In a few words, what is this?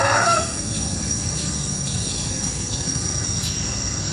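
rooster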